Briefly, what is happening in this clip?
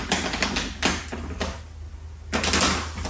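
Soft sounds of gift wrapping: wrapping paper rustling and crinkling in irregular bursts, with sharp taps and clicks between quieter stretches. A faint low hum sits underneath.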